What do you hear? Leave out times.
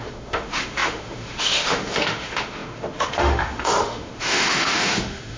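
Handling noise from an electric kettle being set up on a steel kitchen counter: scattered knocks, clicks and rubbing of plastic parts and packaging.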